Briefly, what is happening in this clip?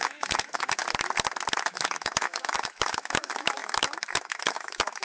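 A crowd applauding, many hands clapping densely.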